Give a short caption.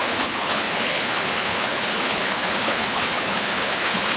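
Waterfall and stream water rushing in a steady, even roar.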